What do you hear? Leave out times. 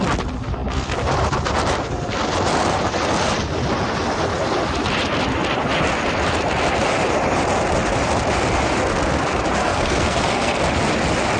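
Steady rush of wind buffeting the microphone on a motorcycle moving at highway speed, with road noise mixed in.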